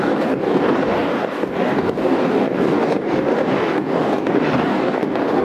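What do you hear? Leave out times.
Fireworks display: aerial shells and crackling effects bursting in a dense, unbroken stream of pops and bangs.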